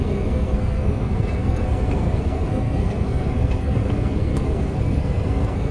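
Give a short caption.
Steady drone of a John Deere 9670 combine heard from inside its cab while harvesting wheat: engine, header and threshing running together.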